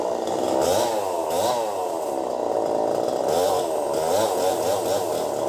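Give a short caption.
Chainsaw engine running, revved up and back down again and again, its pitch climbing and dropping each time.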